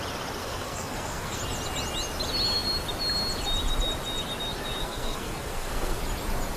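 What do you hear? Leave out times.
Outdoor woodland ambience: a steady rushing hiss like running water, with small birds chirping and whistling throughout.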